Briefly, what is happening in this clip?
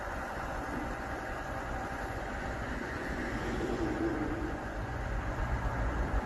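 Diesel engine of a Cat IT28B wheel loader running steadily while the boom and bucket are worked hydraulically.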